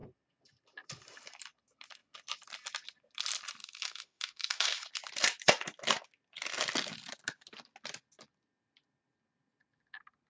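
Football trading cards and their plastic packaging being handled and shuffled on a table: a run of rustling, crinkling and sliding noises that starts about half a second in and stops shortly before the end.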